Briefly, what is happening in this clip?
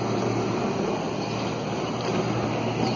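Homemade go-kart driven by two brushless hoverboard hub motors on e-bike controllers, moving slowly: a motor whine that rises and falls in pitch several times as the throttle and speed change, over a steady rolling noise.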